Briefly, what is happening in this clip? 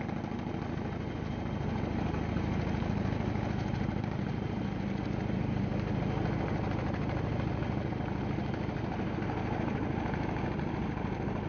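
Boeing Vertol CH-46 Sea Knight-type tandem-rotor helicopter hovering with a load on its long line, its twin turboshaft engines and two rotors running steadily and loud.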